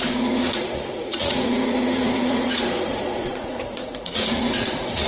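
Crankshaft grinding machine's headstock drive switched on and off by push button in short runs, turning the crankshaft in its three-jaw chuck with a steady mechanical hum. It starts and stops about four times. The crankshaft is being turned to check its runout with a dial indicator.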